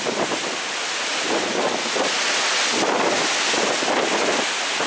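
Strong wind buffeting the microphone over the steady rush of a rough sea churning white along a moving cruise ship's hull.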